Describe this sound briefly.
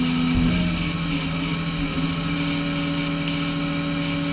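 Hydraulic excavators' diesel engines running in a steady drone.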